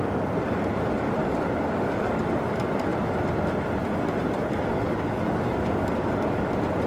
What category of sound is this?
Sound effects > Other mechanisms, engines, machines